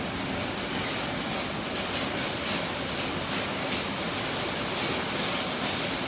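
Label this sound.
rain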